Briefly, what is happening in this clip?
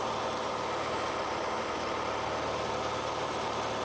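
Cessna 172XP's six-cylinder piston engine and propeller running at reduced power on final approach, heard from inside the cockpit as a loud, steady drone with airflow noise.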